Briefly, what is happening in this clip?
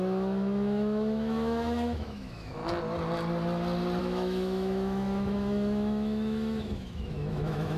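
Street-ported three-rotor rotary engine in a Mazda RX-7 accelerating, heard from inside the cabin.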